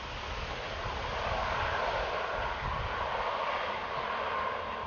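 ATR 42-500 turboprop airliner's two engines and propellers running as it rolls down the runway after landing, with a steady whine through the noise. The sound swells about one and a half seconds in and eases off near the end.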